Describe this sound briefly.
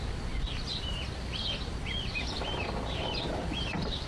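Duckling peeping.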